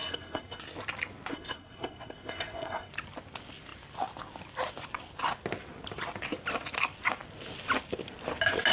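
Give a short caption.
Close-miked eating sounds: repeated crunching bites and chewing of rice, string beans and fried pork chop eaten by hand, with many small clicks and mouth sounds.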